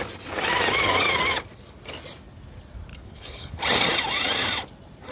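Electric motor and geared drivetrain of a 1/10-scale Axial Bronco rock crawler whining in two bursts of throttle about a second long each, the pitch wavering up and down as the truck works its way up the rocks.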